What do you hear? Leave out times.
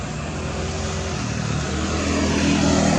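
Motor vehicles passing.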